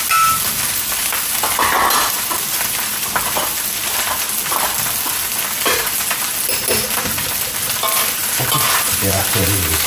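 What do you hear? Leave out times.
Fried rice sizzling steadily in a hot pan as it is stir-fried.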